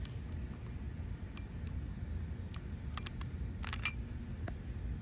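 A beaded strand of glass and metal beads clinking against a clear glass bowl as it is set into it: a few light clicks, then a short cluster of sharper glassy chinks about four seconds in, the loudest of them ringing briefly.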